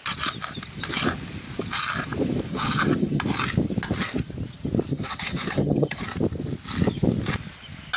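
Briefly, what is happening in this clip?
Knife chopping green chillies and curry leaves on a steel plate: quick, irregular taps of the blade against the metal.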